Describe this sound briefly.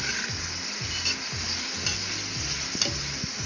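Sliced onions sizzling in hot oil in a pressure cooker pot as they are sautéed, stirred with a slotted metal spatula.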